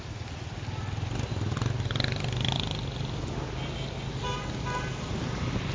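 Motorbike and scooter traffic running steadily on a wet street, with a low engine drone. A vehicle horn gives two short beeps about two-thirds of the way through.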